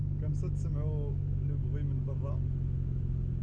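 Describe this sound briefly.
Mercedes E550 coupé's V8 heard from inside the cabin, cruising with a steady low drone.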